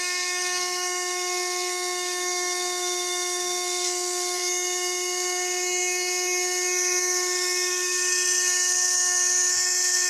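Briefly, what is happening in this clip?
Small DC hobby motor spinning the rotor of a homemade model helicopter: a steady, high-pitched electric whine.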